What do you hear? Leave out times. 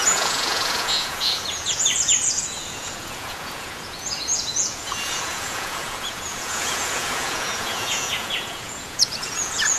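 Outdoor ambience.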